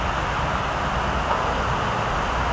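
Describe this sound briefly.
Steady rushing hiss of many fountain water jets spraying and splashing back into the pool, with a low rumble underneath.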